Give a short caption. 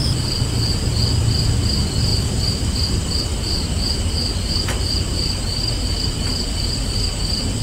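Crickets chirping faintly.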